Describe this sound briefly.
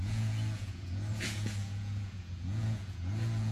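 A small engine running.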